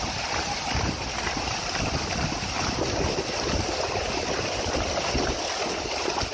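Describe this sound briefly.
Wind buffeting the microphone over the splashing of horses wading and trotting through shallow floodwater and wet grass, with many irregular hoof splashes.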